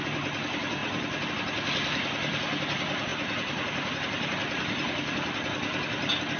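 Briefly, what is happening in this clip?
Engine-driven concrete mixer running steadily with its drum turning, as the drum is tipped by its hand wheel to pour out mixed concrete.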